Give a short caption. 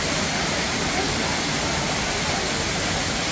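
Waterfall: several strands of water falling down a rock face onto rocks and into a shallow pool, a steady rush of water.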